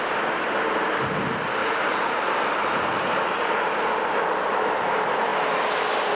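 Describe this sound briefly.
Road traffic passing on a wet road: a continuous hiss of tyres and engines.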